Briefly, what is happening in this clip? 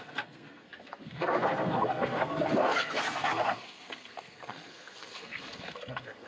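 Water sloshing and splashing as a diver in full kit crawls through a shallow pool.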